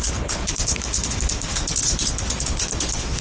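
Typing on a computer keyboard: a quick, irregular run of faint key clicks as a short phrase is typed.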